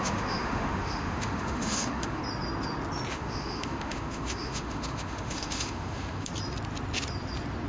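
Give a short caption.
Outdoor ambience by a river.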